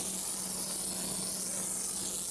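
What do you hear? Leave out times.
Compressed-air spray gun of an IMER Koine 35 pump-mixer spraying cement mortar: a steady hiss of air and material, with a steady low hum of the machine underneath.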